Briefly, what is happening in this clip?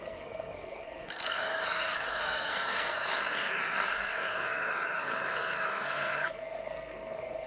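Electric bench grinder with stacked abrasive wheels starting and running with a steady hum, while a handle blank is pressed against a wheel to shape it: a loud grinding hiss in long passes.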